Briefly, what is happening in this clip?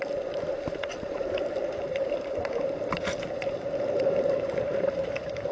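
Underwater sound picked up by a camera in its housing: a steady, muffled drone with scattered sharp clicks.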